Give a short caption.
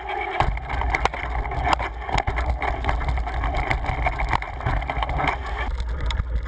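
Wind buffeting the microphone of a bike-mounted action camera as a mountain bike rolls along a rough dirt trail, with a steady rumble and constant small rattles and knocks from the bike.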